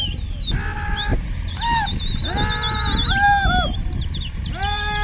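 Outdoor calls of wild birds over wind on the microphone: repeated short, hooting calls, high falling whistles and a steady wavering high trill.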